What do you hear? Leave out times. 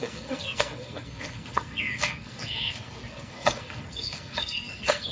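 Broiler chickens clucking and chirping in short calls scattered throughout, with a few sharp clicks.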